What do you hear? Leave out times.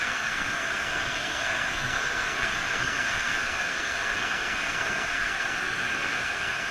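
Steady rushing of river rapids.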